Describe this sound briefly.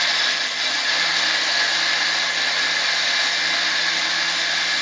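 Countertop blender running at a steady speed, grinding soaked split soybeans and water into fine soy milk, its motor humming under the whirr of the blade.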